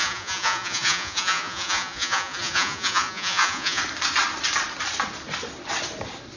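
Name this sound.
dog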